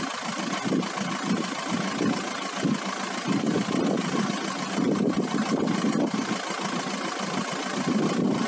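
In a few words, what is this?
wind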